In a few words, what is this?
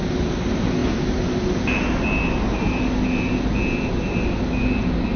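tram door chime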